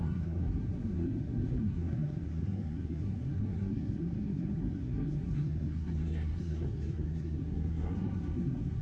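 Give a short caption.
Airliner cabin noise in flight: a loud, steady low rumble of jet engines and rushing air, with faint voices underneath.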